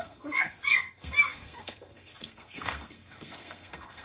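Very young puppies whimpering: several short, high-pitched squeaks in the first second and a half, then fainter.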